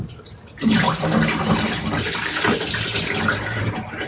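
Pre-soak water pouring out of a film developing tank's light-proof spout into a utility sink, a steady rush that starts about a second in and dies away near the end.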